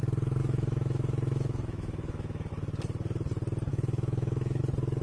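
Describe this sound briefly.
A vehicle engine runs steadily while moving along a rough track.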